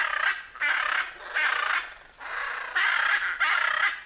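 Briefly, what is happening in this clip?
Macaws squawking.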